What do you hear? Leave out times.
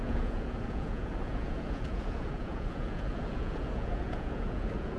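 Steady low rumble of city traffic and street noise.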